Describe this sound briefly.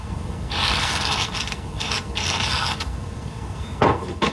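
A WD-40 aerosol can spraying in a few short hisses.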